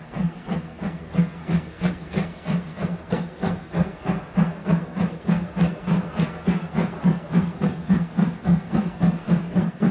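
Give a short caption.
Steam locomotive exhaust chuffing in an even rhythm, the beats growing louder and coming faster as the engine works a train, with hissing steam.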